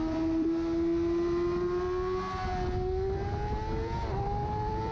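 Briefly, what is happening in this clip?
Racing motorcycle engine at high revs, heard from an onboard camera at speed on a track: its pitch rises and falls steadily with throttle through the corners, with a few sharp dips and jumps as gears are changed. Low wind rush sits under the engine.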